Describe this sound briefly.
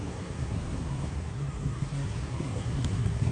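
Steady road traffic rumble.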